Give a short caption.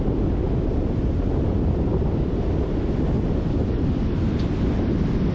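Strong onshore wind buffeting the microphone in a steady low rumble, with surf breaking on the beach underneath it.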